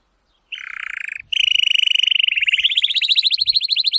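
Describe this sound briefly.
Domestic canary singing.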